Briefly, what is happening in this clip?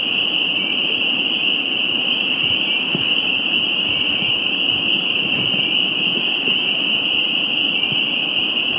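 Chorus of spring peepers.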